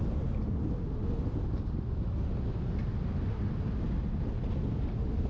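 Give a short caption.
A car being driven: steady road and wind noise on the microphone, with an engine drone that drifts slightly up and down in pitch.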